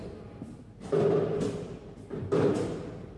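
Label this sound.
knocking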